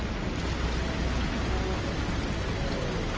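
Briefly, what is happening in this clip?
Water from tiered garden fountains splashing steadily down into their basins.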